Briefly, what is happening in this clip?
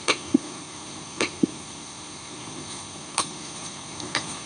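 Computer mouse clicking: about eight short, sharp clicks at irregular intervals, over a faint steady high tone.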